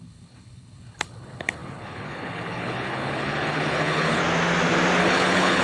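Box fan switched on: two sharp clicks of the switch about a second in, then the motor spinning up, a hum rising slightly in pitch under a growing rush of air that levels off near the end.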